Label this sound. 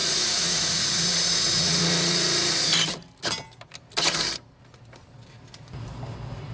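cordless drill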